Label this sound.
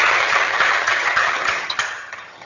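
applause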